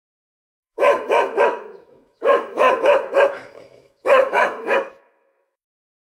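Dog barking in three quick runs of three to five short barks each, the runs about a second apart.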